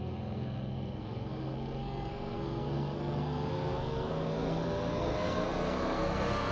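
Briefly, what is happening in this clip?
Formula 1 car engine note climbing slowly and steadily in pitch, with no gear changes, growing slightly louder.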